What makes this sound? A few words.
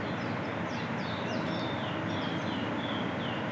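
bird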